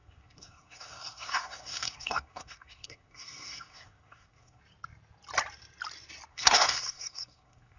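Fish splashing and flapping in shallow muddy water and in PVC pipe traps: irregular wet splashes and squelches, the loudest about six and a half seconds in.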